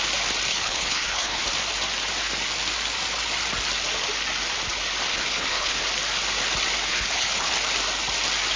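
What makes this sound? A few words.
waterfall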